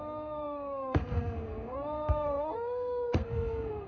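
Fireworks display: aerial shells bursting with sharp booms, two strong ones a couple of seconds apart and a weaker one between them. A long wavering tone runs under them, bending and stepping in pitch.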